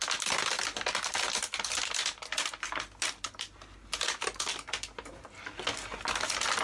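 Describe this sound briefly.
Clear plastic wrapping crinkling and crackling as it is handled, pulled and torn off a set of kitchen knives, in many quick crackles.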